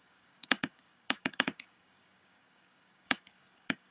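Sharp computer input clicks, about nine in all, coming in quick pairs and a short cluster during the first two seconds, then two single clicks near the end, over faint room hiss.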